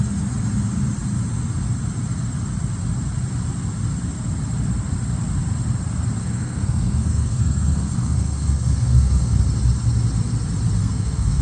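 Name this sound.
traffic and insects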